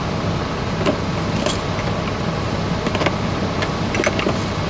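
Small spice containers being handled and set down among others: a few light clicks and clatters, over the steady hiss of chicken sizzling in a skillet and a low, steady hum.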